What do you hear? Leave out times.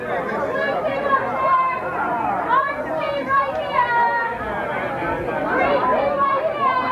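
Many people chatting at once in a room, overlapping voices with no single speaker standing out.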